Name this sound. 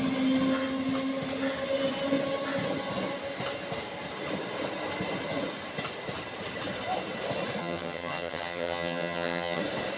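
train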